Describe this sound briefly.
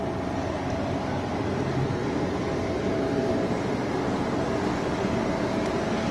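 Steady low vehicle rumble at a fuel station, with a faint constant hum, growing slightly louder.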